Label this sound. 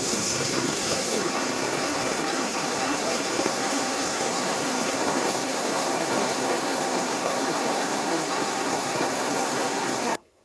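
file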